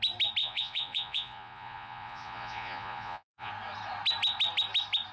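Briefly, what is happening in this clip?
Male prenjak lumut, a prinia, singing in its cage.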